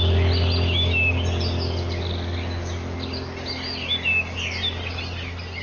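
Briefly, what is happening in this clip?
Small birds chirping rapidly over a steady low hum.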